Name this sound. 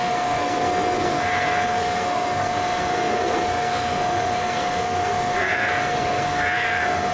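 bird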